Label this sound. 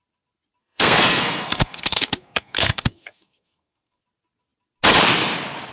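rifle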